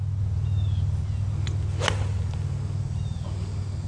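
A single sharp, crisp click of a Square Strike wedge's clubface striking a golf ball about two seconds in, over a low steady rumble.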